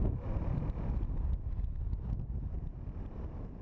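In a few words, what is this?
wind noise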